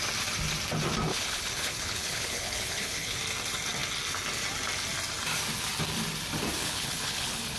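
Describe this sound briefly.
Whole spice-rubbed fish sizzling in hot oil on a flat tawa.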